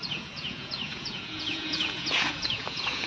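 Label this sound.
bird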